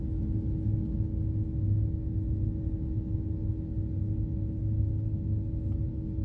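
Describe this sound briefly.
Jet engines of a Ryanair Boeing 737-800 running steadily, heard from inside the cabin as the airliner rolls along the runway on its takeoff run. The sound is a loud low rumble with a steady hum above it.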